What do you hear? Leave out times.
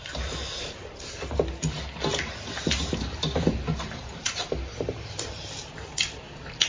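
Close-up eating sounds: wet chewing and mouth smacks, with fingers squishing and mixing rice and curry against metal plates, giving many small scattered clicks.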